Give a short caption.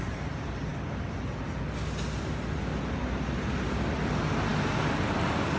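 Road traffic passing.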